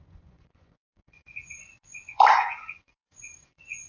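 A single sudden short sound about halfway through, dying away within half a second, over faint, repeated high chirps at two pitches.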